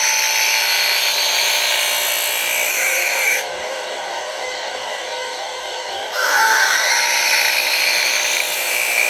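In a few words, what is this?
bench grinder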